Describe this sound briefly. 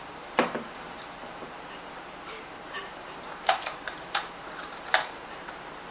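Scattered sharp clicks and taps of a small precision screwdriver and fingers on the plastic casing of a Nikon SB900 flash as it is handled for disassembly.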